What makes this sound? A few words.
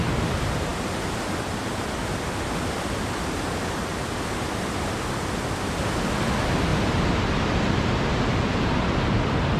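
creek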